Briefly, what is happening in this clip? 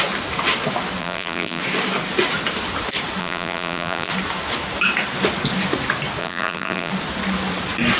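Eating at a table: a metal fork now and then clicks against a ceramic plate and bowl, with soft chewing noises in between.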